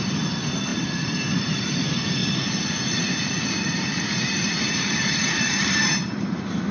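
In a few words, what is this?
freight train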